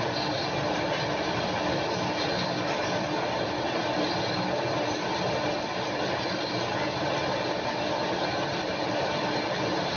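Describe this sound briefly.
Large metal lathe running steadily, its four-jaw chuck spinning a heavy flange workpiece while the tool cuts in the bore. The sound is a loud, even mechanical run with several steady tones over a rough noise.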